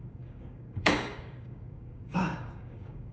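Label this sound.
hand clap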